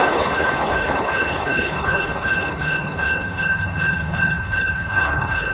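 Amtrak Silver Star passenger train rolling away into the distance, its rumble of wheels and cars fading. A steady high ringing tone pulses throughout, and a train horn sounds about five seconds in.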